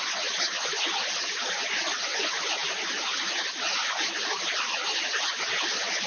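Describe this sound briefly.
Steady, even hiss with no distinct knocks, steps or voices.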